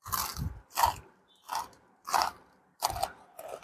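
Crunchy murukku being chewed close to a clip-on microphone: about six crunches, roughly one every two-thirds of a second.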